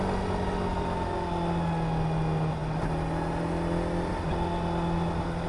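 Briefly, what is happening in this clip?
Suzuki GSR 750's inline-four engine running under way, its pitch rising and falling as the rider rolls off and accelerates through the bends.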